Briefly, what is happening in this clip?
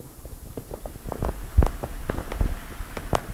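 A toddler eating and handling food at a wooden high-chair tray.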